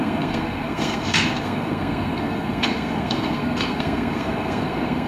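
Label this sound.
handling knocks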